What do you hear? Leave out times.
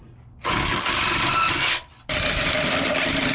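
Cordless impact wrench hammering on bolts under a car, in three bursts.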